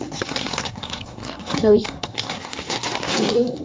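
Plastic candy packaging crinkling irregularly as sweets are handled and packed into small cardboard favour boxes.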